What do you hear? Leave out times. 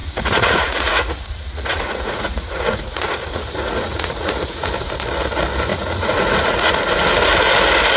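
Heron 'Funk Festival' F1 cone fountain (red-base firework volcano) burning.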